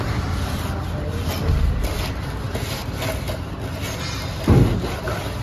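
Cement plaster being rubbed and scraped by hand onto a concrete column: a run of short scraping strokes, then one low thump shortly before the end.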